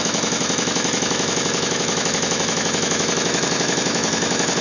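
Stuart triple expansion model steam engine running on compressed air: a rapid, even beat of exhaust puffs over a steady hiss of escaping air.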